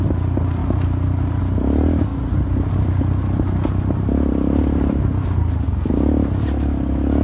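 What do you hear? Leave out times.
Honda XR125 single-cylinder four-stroke engine running under load on a dirt trail, the revs rising and falling with the throttle.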